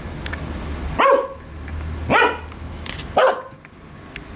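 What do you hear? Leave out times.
Keeshond barking: four short barks.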